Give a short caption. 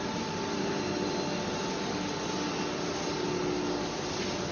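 SUDIAO 4-axis ATC CNC router running, a steady machine hum with several held tones over a hiss.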